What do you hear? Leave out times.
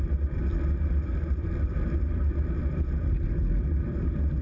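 Loud, steady wind rumble buffeting the microphone of a GoPro Hero 2 mounted on a moving bicycle's handlebars.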